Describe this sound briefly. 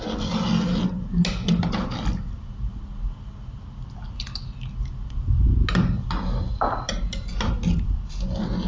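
Metal spoon stirring a pot of thin chicken nihari gravy as a flour slurry is poured in to thicken it: irregular scraping and clinks of the spoon against the metal pot, with the liquid sloshing.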